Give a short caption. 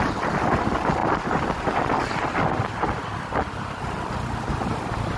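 Wind buffeting the microphone over the engine and tyre noise of a moving vehicle, in irregular gusts.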